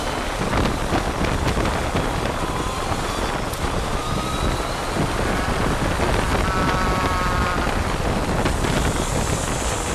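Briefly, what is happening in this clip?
On-board sound of a BMW K1200R Sport motorcycle on the move: heavy wind rush over the camcorder's microphone with the engine note rising as it accelerates.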